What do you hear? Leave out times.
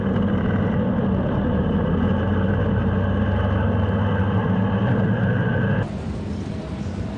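Sprint car V8 engines running at a steady, even speed, heard from onboard the cars. The sound switches abruptly several times.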